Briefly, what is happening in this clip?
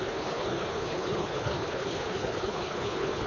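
Water rushing and splashing along the hull of a shrimp cutter under way, mixed with wind buffeting the microphone.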